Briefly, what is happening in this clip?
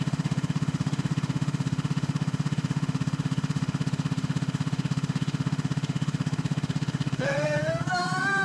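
An outrigger boat's engine running steadily underway, a low rumble with a fast, even pulse.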